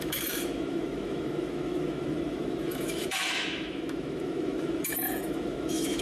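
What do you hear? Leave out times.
Gloved hands handling small steel parts: scattered clicks, clacks and clinks as a magnetic base is set down on a metal sheet and washers and a nut are fitted onto it, over a steady hum.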